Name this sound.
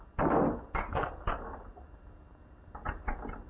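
knocks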